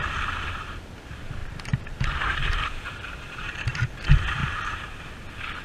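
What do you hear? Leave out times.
Skis turning down a steep snow slope.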